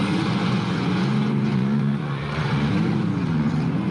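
Several demolition-derby cars' engines revving hard, their pitch rising and falling again and again as the cars pull away and start driving around the dirt arena.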